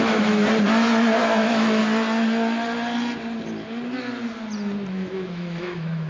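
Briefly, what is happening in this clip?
Small hatchback race car's engine under hard throttle, its note high and steady.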